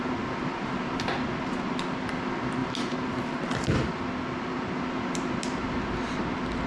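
Small clicks and taps of hands handling drone parts and tools on a workbench, with one louder knock about three and a half seconds in, over a steady hum.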